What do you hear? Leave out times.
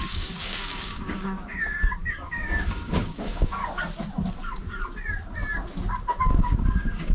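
Poultry calling in short, high, falling chirps, in pairs and threes.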